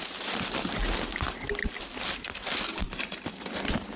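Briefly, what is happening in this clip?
Footsteps crunching through dry leaves, pine needles and twigs, with brush crackling against clothing and a rifle.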